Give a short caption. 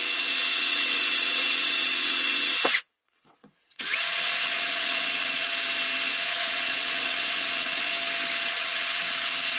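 Cordless drill spinning a wire cup brush against the metal housing of a vintage Black & Decker D520 drill, stripping the last of the paint. It makes a steady scrubbing hiss over the drill motor's whine.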